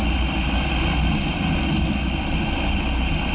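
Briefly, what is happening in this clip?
Cessna 150's four-cylinder Continental O-200 engine and propeller running as the plane rolls out on the runway after landing, heard from beside the main landing gear over a deep steady rumble.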